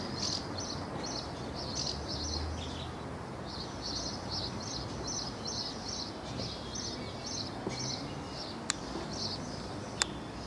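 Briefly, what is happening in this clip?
Small birds chirping in quick repeated phrases over steady outdoor background noise.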